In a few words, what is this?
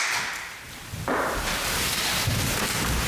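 applause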